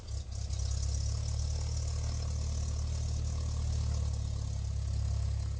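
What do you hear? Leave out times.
Single-engine light airplane's piston engine catching just after the starter cranks.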